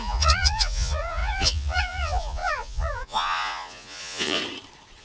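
An animal crying out in a string of short, high, wavering calls for about three seconds, over a low rumble.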